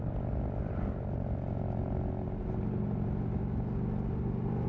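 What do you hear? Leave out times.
Harley-Davidson V-twin engine running at road speed.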